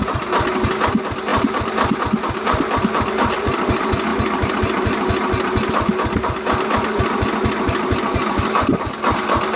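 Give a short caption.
Sears Suburban garden tractor's Tecumseh engine running steadily at idle, just after being started.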